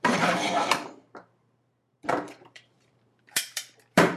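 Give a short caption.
Toy revolver being handled.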